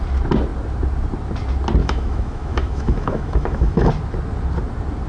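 Plastic housing of a Philips PerfectCare Aqua steam generator's base station clicking and creaking as its top shell is pried off the base, with several sharp clicks spread irregularly through.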